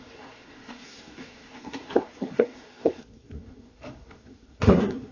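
Light clinks and knocks of tea things being handled, three short ones around two seconds in, then a louder clunk near the end as a glass teapot is handled on the metal top of a wood stove.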